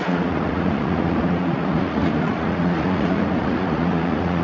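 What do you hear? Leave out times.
A boat engine drones steadily under a rush of wind and water noise, with a constant low hum throughout.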